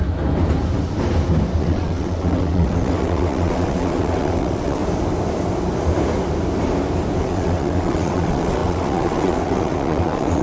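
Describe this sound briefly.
Moscow Metro car running at speed through a tunnel: a steady loud rumble of wheels on rails with a deep hum.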